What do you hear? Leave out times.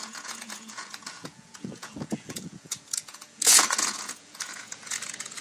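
Beyblade spinning tops whirring and clattering in a plastic basin, with a running stream of small metallic clicks and clinks as they strike each other and the rim.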